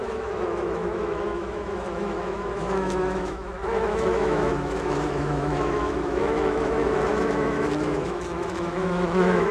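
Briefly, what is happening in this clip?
A swarm of honeybees buzzing around their hives, many wavering drones layered together, over a steady low hum.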